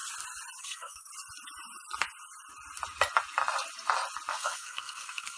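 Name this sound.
sizzling oil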